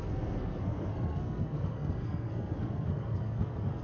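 Boeing 737 flight-deck noise during the landing rollout: a steady low rumble of the engines and the wheels on the runway as the airliner decelerates after touchdown, with the thrust reversers deployed.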